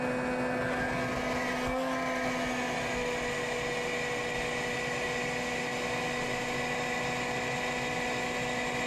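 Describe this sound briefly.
Electric heat gun running steadily with a whirring hum, blowing hot air into a liquid-nitrogen CPU cooling pot to warm it back up from deep cold. Its tone shifts slightly a few times.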